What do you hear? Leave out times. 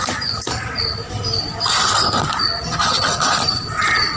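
Hands rustling a woven plastic grow sack and picking horse gram greens from the soil, with many small crackles and clicks.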